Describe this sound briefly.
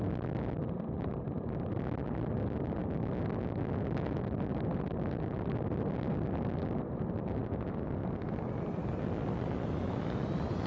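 Wind rushing over the microphone of a camera on a road bike at about 50 km/h, a steady loud noise without pitch or rhythm.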